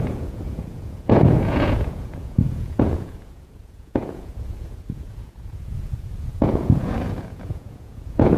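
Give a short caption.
Consumer aerial fireworks going off.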